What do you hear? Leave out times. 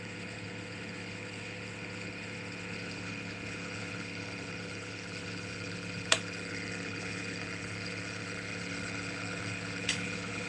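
Small Bedini motor's magnet rotor spinning steadily at high speed, about 5,200 rpm: an even whirring hum made of several held tones.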